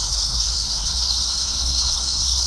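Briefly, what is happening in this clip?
Dense chorus of periodical cicadas.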